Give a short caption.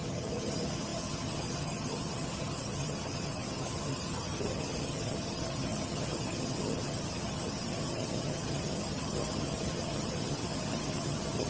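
Maxcan UV flatbed printer running while printing: a steady fan-and-suction noise with a constant high whine, and a mid-pitched motor tone that comes and goes as the print carriage moves.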